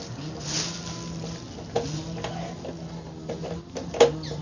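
Small metal clicks and scrapes as parts of a portable gas stove are handled and fitted together, with one sharp click about four seconds in, over a low steady hum.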